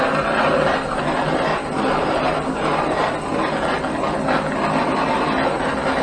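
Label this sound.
gas torch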